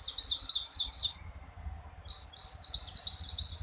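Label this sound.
bird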